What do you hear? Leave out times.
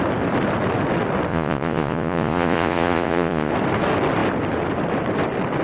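Wind rushing over the microphone of a camera carried on a moving bicycle: a loud, steady rush of noise.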